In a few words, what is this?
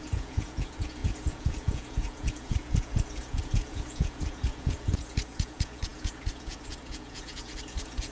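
microphone tapping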